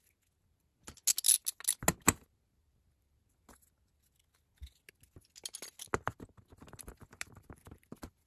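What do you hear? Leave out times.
Scattered clicks, taps and knocks of glued white-oak pieces being fitted together and set in a quick-grip bar clamp.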